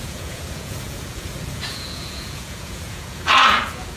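Great hornbill giving one short, loud, harsh honk near the end.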